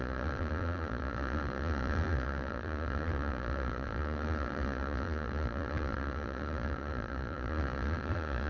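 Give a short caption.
Motorcycle engine running while riding, with wind rumble on the microphone.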